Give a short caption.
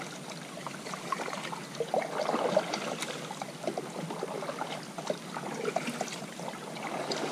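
Kayak paddle strokes in still floodwater: the blades dip and slosh, with water trickling and dripping off them, swelling now and then with a stronger stroke.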